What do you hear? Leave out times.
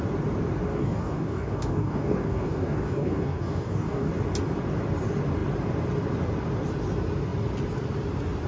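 Steady cabin noise inside an Airbus A220-300 airliner in flight: a constant low rush of airflow and engine noise that does not rise or fall.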